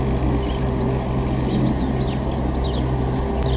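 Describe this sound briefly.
Small songbirds chirping: short, scattered calls over a steady low hum.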